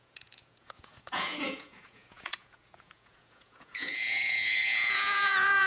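A young man's long, high-pitched scream lasting about three seconds, starting about three and a half seconds in, wavering and sliding down in pitch as it cuts off. Before it, a brief rasping noise and a single sharp click.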